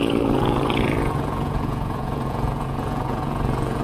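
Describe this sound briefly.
A Royal Enfield Classic 500's air-cooled single-cylinder engine with a Hitchcock's aftermarket exhaust, running under way on the open road.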